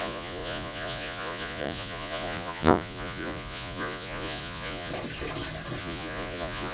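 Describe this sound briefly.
Inboard boat engine running.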